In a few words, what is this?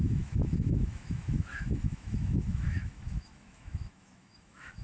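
wind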